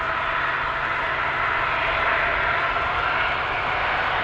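Boeing 747-400's four Rolls-Royce RB211 turbofans at takeoff thrust, a steady rushing jet noise growing gradually louder as the jumbo begins its takeoff roll.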